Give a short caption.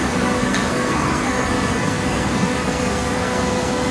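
Steady industrial machine hum from a horizontal hydraulic baler running, its motor and hydraulic pump making an even noise with a few faint steady tones.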